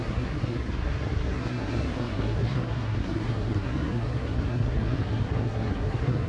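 Steady low rumble of the passing LNG-powered container ship Containerships Polar, its engine and propeller droning, with some wind on the microphone.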